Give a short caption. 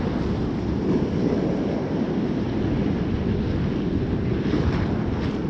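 Rough surf washing up a sandy beach, with wind buffeting the microphone, a steady dense rush throughout.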